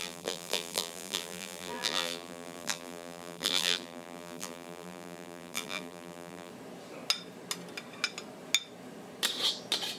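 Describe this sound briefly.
Metal ladle scraping and clanking against a wok while stir-frying fried rice.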